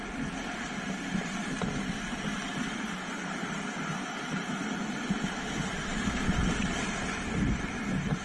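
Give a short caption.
Whitewater rapids rushing around a kayak as it runs a rocky river, heard close up from a camera on the boat, with paddle splashes.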